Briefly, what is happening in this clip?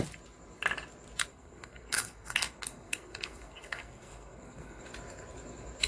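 Single-wall silk PLA print being pulled apart by hand along its layer lines: irregular small, sharp clicks and snaps of thin plastic, many of them scattered through, as layers separate.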